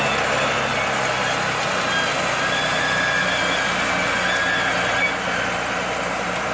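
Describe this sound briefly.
Wheel loader's diesel engine running steadily close by while it pushes and scoops earth with its bucket.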